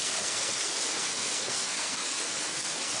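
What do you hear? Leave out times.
Steady rush of a small mountain stream pouring over rock in a short cascade.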